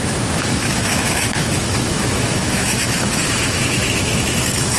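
Wooden pencil scratching faintly across lined notebook paper in short strokes as an outline is drawn, with a sharp click about a second in.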